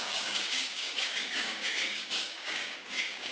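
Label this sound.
putty knife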